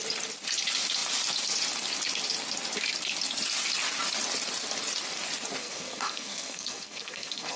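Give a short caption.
Whole catfish deep-frying in hot oil in a wok.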